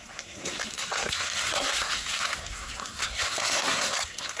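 Dogs splashing through shallow muddy water as they run and tussle, a quick, irregular series of splashes that starts about half a second in.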